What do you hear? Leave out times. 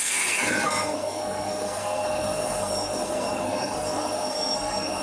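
Homemade table-mounted circular saw cutting a board, with a vacuum cleaner drawing the debris off through a suction hood over the blade.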